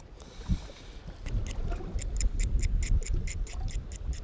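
Fishing reel being cranked on the retrieve, ticking rapidly and evenly at about five clicks a second from about one and a half seconds in, over a low rumble of wind on the microphone. A single knock comes about half a second in.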